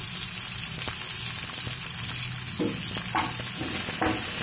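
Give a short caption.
Chopped onion, green chillies, mustard seeds and cumin sizzling steadily in a little oil in a nonstick frying pan, with small crackles throughout.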